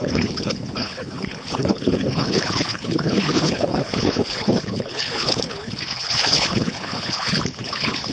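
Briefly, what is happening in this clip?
Feet wading through shallow water, with sloshing and splashing, mixed with wind rumbling on the microphone.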